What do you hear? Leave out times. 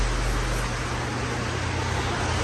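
Casablanca Spirit of Saturn ceiling fan running with four blades: a steady rush of moving air with an uneven low rumble underneath.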